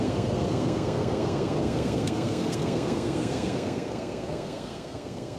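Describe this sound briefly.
Surf breaking and washing over the boulders of a rocky shoreline.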